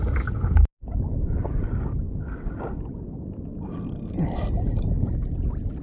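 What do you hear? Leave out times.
Wind buffeting an action camera's microphone and water slapping a plastic kayak hull, with the mechanical winding and clicking of a spinning reel cranked under load from a hooked fish.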